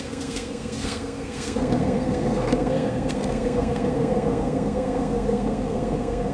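Steady low hum and rumble of background ambience with a few faint ticks. It becomes louder about one and a half seconds in.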